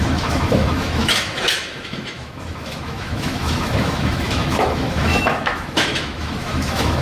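Metallic clanks and knocks at the open firebox of a vertical steam boiler as the fire is tended: two loud clanks about one and a half seconds in, then a cluster of sharper knocks a little past halfway, over a steady low rumble.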